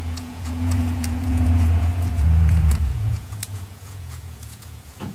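Scissors snipping through cotton macramé cord, a few faint scattered clicks. Under them a low rumble swells to its loudest about two and a half seconds in, then fades.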